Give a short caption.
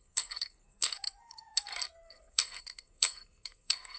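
Sharp metallic clicks and taps as a small cylindrical magnet is knocked against a large copper coin held in the hand, in irregular runs of strikes. A few short pitched calls sound faintly in the background.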